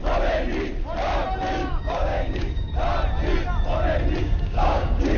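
A large crowd chanting and shouting in unison, loud, its calls coming in a steady beat of about two a second.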